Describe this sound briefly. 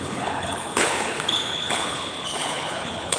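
Badminton doubles rally on an indoor court: sharp racket hits on the shuttlecock.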